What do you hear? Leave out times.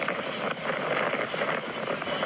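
Steady rushing noise of a motorboat under way, its engine running under the rush of wind and water.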